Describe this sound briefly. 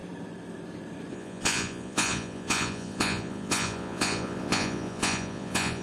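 Metalworking in a workshop: a bench grinder grinding steel with rapid strikes over it.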